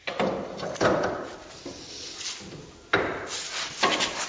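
Several sharp metal knocks and clunks, about four, each fading quickly, as the rear hub knuckle and suspension arms of an Arctic Cat Wildcat 1000 side-by-side are knocked and shifted into position during reassembly.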